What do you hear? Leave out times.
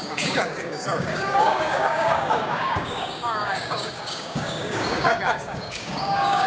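A basketball bouncing on a hardwood gym floor during play, mixed with indistinct shouting from players and spectators, all echoing in a large hall.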